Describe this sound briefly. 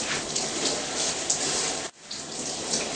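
Handheld shower head spraying water onto hair, a steady hiss of running water with irregular splashes and crackles as fingers work the wet hair during rinsing.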